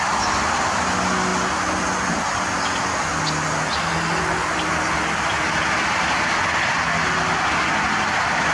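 Steady road-traffic noise, with low humming tones that shift pitch every second or so and a few faint high ticks.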